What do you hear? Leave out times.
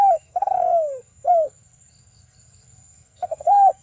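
Spotted dove cooing.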